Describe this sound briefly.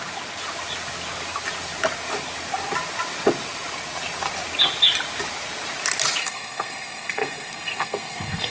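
Irregular sharp clicks, taps and scrapes of a knife working open freshwater mussel shells and shells knocking onto a wooden board.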